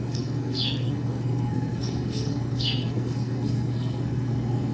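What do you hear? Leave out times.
Small birds chirping.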